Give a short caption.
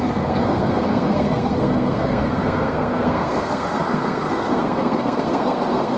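Freight train's tank cars and covered hoppers rolling past: a steady rumble and clatter of steel wheels on the rails, with a steady low hum under it.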